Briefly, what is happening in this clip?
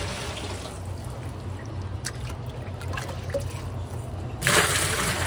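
Water poured from a small bucket splashing into a large metal basin already partly full.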